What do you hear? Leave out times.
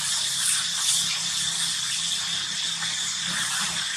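Steady outdoor background noise.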